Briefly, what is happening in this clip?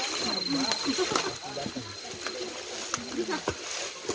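Several people's voices talking at once, indistinct, while a group picks its way down a rocky trail.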